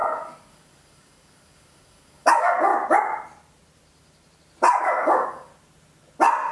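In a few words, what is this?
dog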